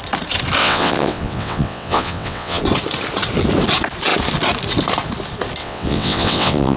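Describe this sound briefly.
A rake scraping and dragging dry grass, twigs and soil across the ground and onto a wooden board, in irregular strokes. A couple of sharp knocks come in between.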